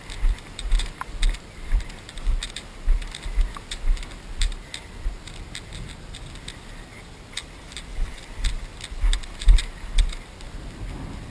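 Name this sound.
footsteps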